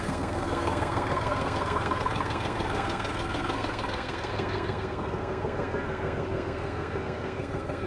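John Deere 5055D tractor's three-cylinder diesel engine idling steadily just after starting. It is being run to draw fresh hydraulic oil into the new filter and through the hydraulic system after an oil change.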